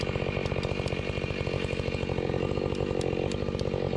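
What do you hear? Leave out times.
Husqvarna 592 XPG two-stroke chainsaw idling steadily, with scattered clicks from a felling jack being worked in the back cut.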